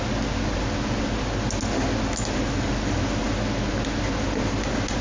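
About half a dozen scattered clicks of a computer keyboard and mouse, entering shortcuts and dragging to scale and move an object in Blender, over a steady low hum and hiss from the recording.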